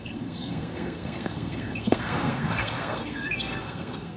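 Outdoor rural ambience: birds chirping in short, scattered calls over a low, steady background hush, with a single sharp click about two seconds in.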